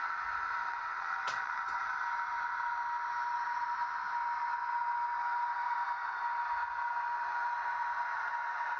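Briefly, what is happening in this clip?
Model electric locomotive sound: a loud, steady whine over a hiss.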